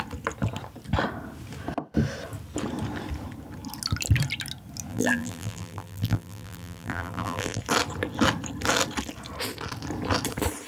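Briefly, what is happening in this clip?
Close-miked eating sounds: wet chewing and smacking of soft, chewy food, many short clicks in quick succession, with crunches, liquid sounds and utensils scraping a dish.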